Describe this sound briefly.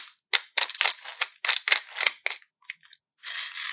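Many sharp clicks and snaps from a hard plastic toy being handled over a tray of slime.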